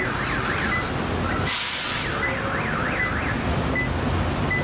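A car alarm sounding: several rapid warbling up-and-down pitch sweeps, then short single beeps about once a second, then more sweeps, over low traffic rumble. A brief loud hiss comes about one and a half seconds in.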